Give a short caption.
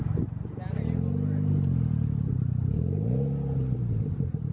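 Mitsubishi Lancer Evolution X's turbocharged four-cylinder engine running through an aftermarket titanium exhaust.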